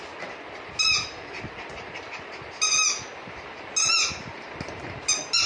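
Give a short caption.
Squeaky dog toy squeaked repeatedly as a puppy bites and chews it: short high squeaks, all at the same pitch.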